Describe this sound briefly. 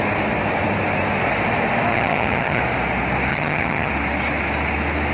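Double-decker express coach's diesel engine running as the coach pulls away, a steady low rumble under an even hiss of noise.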